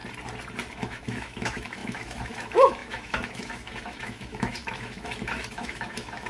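Wooden spoon stirring thick batter in a stainless steel pot: faint, irregular scraping and clicking against the pot. About two and a half seconds in, a brief rising squeak or yelp is the loudest sound.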